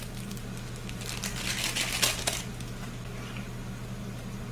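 Plastic sauce packet crinkling as it is squeezed and emptied over the pan, mostly in the first two and a half seconds. A low steady hum runs underneath.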